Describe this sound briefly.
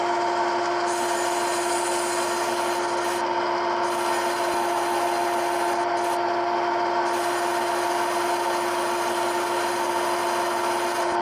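Simulated CNC lathe machining sound from a lathe simulator app running a program: a steady spindle hum with constant tones under a continuous cutting hiss.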